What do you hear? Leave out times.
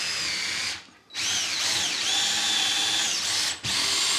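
Cordless drill boring a pilot hole up through the ceiling drywall into a joist.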